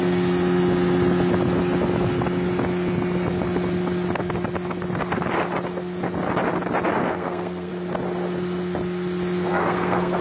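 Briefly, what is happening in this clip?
A 15 hp outboard motor running steadily at constant speed, pushing a small speedboat along.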